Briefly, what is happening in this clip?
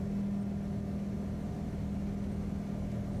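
Charleroi light-metro car running, heard from inside the car.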